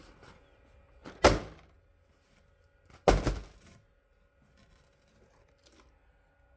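Two loud, heavy thuds about two seconds apart, the first swelling briefly just before it hits, each dying away within half a second; a faint steady hum remains afterwards.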